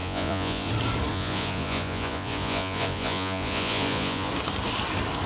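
Burger patties sizzling over a flaming charcoal fire on a small grill, with small crackles and a metal spatula working against the grate, and a soft knock near the end.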